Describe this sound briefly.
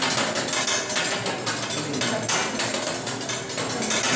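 Metal spatula scraping and chopping fried rice on a steel teppanyaki griddle: a fast, uneven run of clacks and scrapes.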